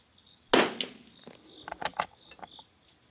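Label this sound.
rifle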